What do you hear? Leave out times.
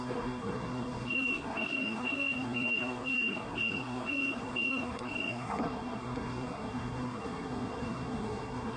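Sydney Trains Waratah electric train standing at the platform with a steady hum from its onboard equipment.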